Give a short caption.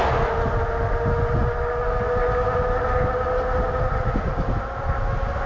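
Motorcycle engine running at a steady cruise, its pitch holding almost level, with wind rushing over the microphone.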